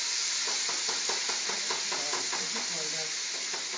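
Rice frying in hot oil in a pan, a steady sizzle. From under a second in, a wooden spoon stirs through it in quick, even strokes.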